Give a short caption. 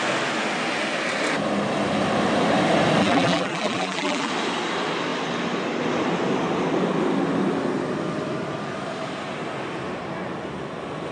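A convoy of fire engines and other emergency vehicles driving past one after another.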